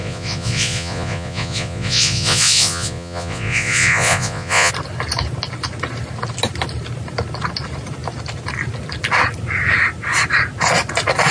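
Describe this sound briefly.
Close-up eating sounds: chewing and biting on rice and kimchi stew, with many small clicks and taps of chopsticks against a ceramic rice bowl.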